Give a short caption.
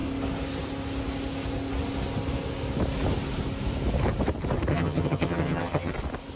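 A boat's twin 150 hp outboard motors run steadily at cruise with an even engine hum.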